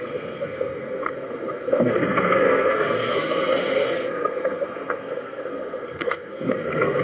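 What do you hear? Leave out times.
Scuba regulator exhaust bubbling and rushing water, heard through an underwater camera housing, swelling in three long surges as the diver breathes out.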